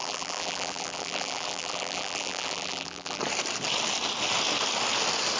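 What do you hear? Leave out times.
Plastic shipping packaging crinkling and rustling as it is handled and pulled open: a grey poly mailer and the black plastic bag inside it, with scattered sharp crackles.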